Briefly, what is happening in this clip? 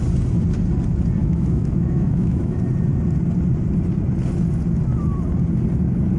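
Cabin noise of an Airbus A330-300 with Rolls-Royce Trent 700 engines, heard over the wing on the ground just after landing: a loud, steady low rumble.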